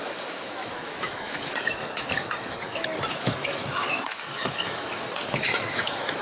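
Badminton rackets hitting a shuttlecock in a fast doubles rally: a string of sharp, irregular cracks starting about a second in, the loudest a little past halfway, over the steady murmur of an indoor arena crowd.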